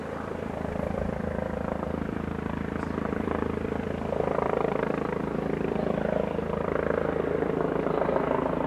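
Eurocopter EC135 police helicopter flying overhead: a steady rotor and engine drone that grows louder about halfway through.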